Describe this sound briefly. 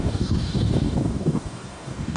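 Wind buffeting the microphone.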